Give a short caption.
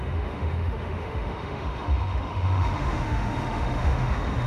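Roadside traffic: cars, trucks and motorcycles passing.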